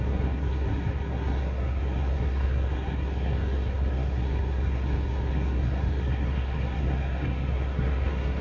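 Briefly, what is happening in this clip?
Airbus A319 cabin noise during the climb after take-off: a loud, steady deep rumble from the engines and airflow, with a layer of several steady higher whining tones over it.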